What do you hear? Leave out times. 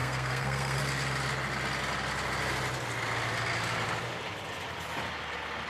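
An Oshkosh truck's engine being started.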